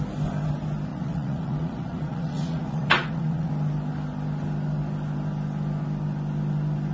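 A steady low hum, with a single sharp click about three seconds in.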